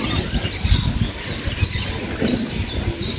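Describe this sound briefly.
Outdoor ambience: small birds chirping again and again in high, short calls over a low, uneven rumble.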